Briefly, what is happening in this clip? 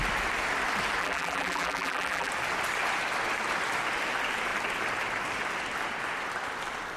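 Audience applauding.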